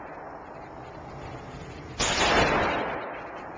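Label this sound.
gunshot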